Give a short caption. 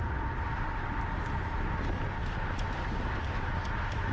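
Steady rushing noise with a constant high whine, typical of wind and rolling noise picked up while riding a track bicycle.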